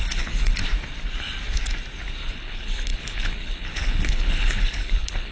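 Wind rumbling on the microphone of a bicycle speeding down a rough dirt track, with frequent sharp clicks and rattles from the bike jolting over bumps.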